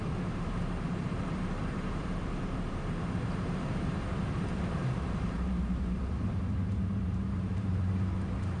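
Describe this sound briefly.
Steady low rumble on the flight deck of a Boeing 747-8 in its initial climb just after liftoff: the four GEnx engines at takeoff thrust and the rush of air over the nose.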